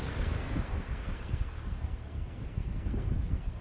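Wind buffeting a helmet-mounted camera microphone, heard as a low, uneven rumble.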